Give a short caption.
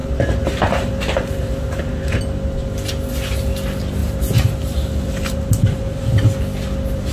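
Oil being spread over the inside of a metal cooking pot: three stretches of rubbing hiss, followed later by scattered light knocks and clinks of the pot and utensils.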